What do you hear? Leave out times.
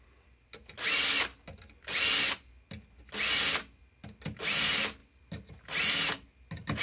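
Cordless drill spinning a wire-bristle primer pocket brush in short bursts, one per case, cleaning the primer pockets of .223/5.56 brass.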